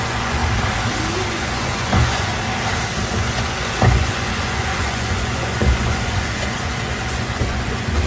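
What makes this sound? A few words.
stir-frying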